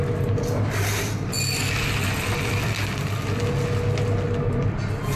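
Brown rice grains pouring from a plastic bag into a small steel cup, over a steady low hum. A brief ringing note sounds about one and a half seconds in.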